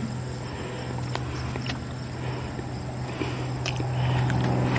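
Insects trilling steadily at one high, even pitch, with a few faint clicks.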